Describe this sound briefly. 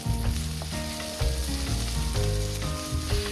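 Chopped scallions and onion sizzling in hot oil in a wok, stirred with a wooden spatula that knocks and scrapes against the pan.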